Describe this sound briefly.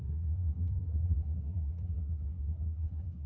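Hillman Super Minx's four-cylinder engine running at low speed with a steady low rumble of engine and road noise, heard from inside the cabin.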